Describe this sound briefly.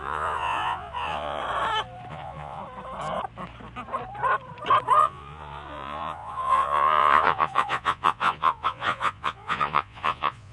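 Chickens clucking and calling.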